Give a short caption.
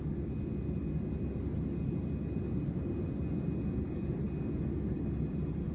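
Cabin noise in an Airbus A321 climbing out: a steady rush of airflow and the drone of its CFM56 turbofan engines.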